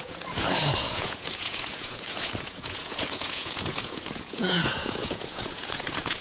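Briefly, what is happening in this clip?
Hounds barking and calling from a hole among big rocks where they have something cornered.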